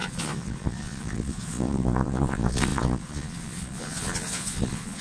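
Steady low rumble on board a small boat, with rustling and knocks from a wet fishing net and gear being handled, heaviest about one and a half to two and a half seconds in.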